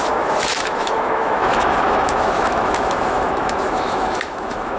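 Dead wooden branches knocking and twigs snapping as a long pole is handled, with a sharp crack a little past four seconds in. Underneath is the steady hum of highway traffic.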